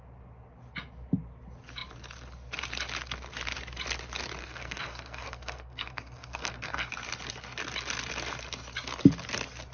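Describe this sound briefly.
Light taps and clicks of small objects handled on a tabletop.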